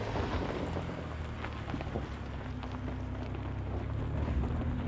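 2022 Chevy Colorado ZR2's 3.6-litre V6 running steadily, with the tyres crackling and crunching over rocks and gravel.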